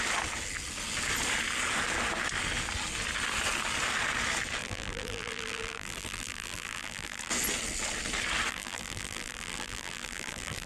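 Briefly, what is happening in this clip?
Electric mountain bike's tyres rolling and crunching over loose gravel on a trail descent: a steady rushing noise with scattered knocks from the bike over the rough ground.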